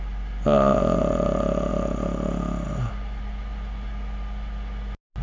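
A man's voice: a drawn-out, hesitant "do... uhh" lasting about two seconds, then only a low, steady electrical hum, broken by a brief dropout near the end.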